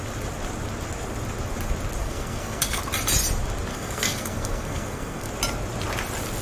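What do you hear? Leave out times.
Duck fry sizzling steadily in hot oil in a pan.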